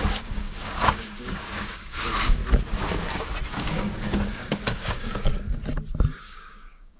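Scraping and rustling of a person crawling through a tight cave passage: clothing and body rubbing over rock and dirt, with many small knocks and clicks. It stops about five and a half seconds in, leaving only faint movement.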